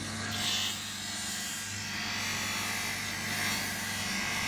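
Electric motor humming steadily as it spins a grinding wheel on a tapered spindle, with a hissing grind from about half a second in as rusted steel pliers are pressed against the wheel, throwing sparks.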